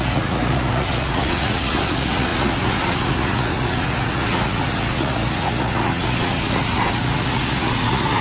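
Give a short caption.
Gas-engine pressure washer running steadily under the hiss of the high-pressure spray on the mower deck.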